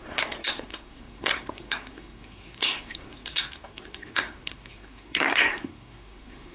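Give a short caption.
Snow crab leg shells cracking and snapping as they are broken open by hand.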